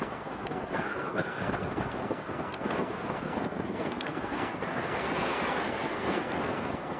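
Jet engines of an Airbus A320-family airliner rolling down the runway, a loud steady rush with a faint engine whine, and wind buffeting the microphone.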